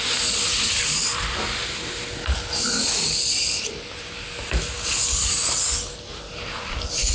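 Straight razor blade drawn in X strokes across a Japanese natural whetstone covered in Meijiro nagura slurry: four hissing honing strokes about two seconds apart, with light ticks between some of them.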